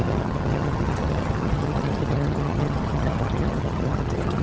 Rocks and waves, Very hot weather, Traffic Sound
Zoom H6+ Rode NT4